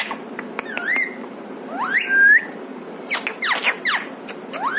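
Indian ringneck parakeet calling with short clicks and a series of whistles that swoop steeply upward, one held briefly at the top a little over one and a half seconds in.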